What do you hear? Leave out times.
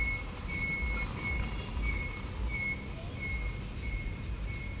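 Norfolk Southern intermodal freight train's well cars rolling slowly past with a steady low rumble.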